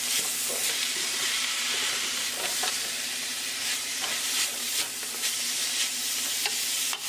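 Sliced bell peppers, broccoli and onion sizzling in a large metal pot as a wooden spatula stirs them, with a steady hiss and the spatula knocking against the pot now and then, once more sharply near the end.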